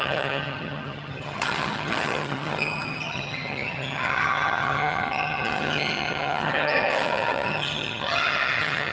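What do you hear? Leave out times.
Badminton being played in a large indoor hall.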